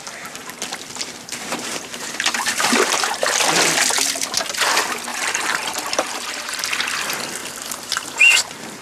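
Liquid trickling and splashing among scattered small knocks, growing louder in the middle, with one short, sharp high-pitched sound near the end.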